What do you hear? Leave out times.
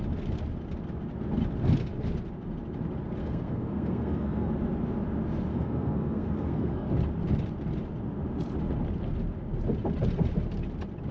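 Downtown street traffic: the steady noise of vehicle engines and tyres.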